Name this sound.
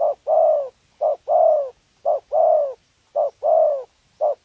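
dove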